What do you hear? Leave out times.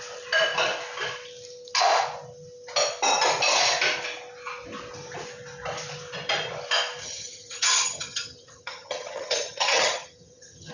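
Irregular clattering and rustling as a toddler handles books, papers and a plastic bag on a tiled floor, with several sharper knocks among them, over a faint steady hum.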